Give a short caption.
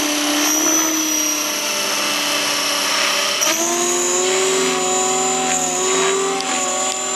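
Align T-Rex 550 radio-controlled helicopter in flight: a steady high whine from its motor and gears over the buzz of the spinning rotor blades.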